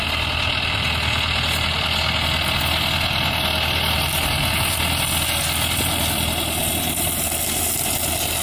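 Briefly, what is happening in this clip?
Mahindra 575 tractor's diesel engine running steadily as it pulls a trailer.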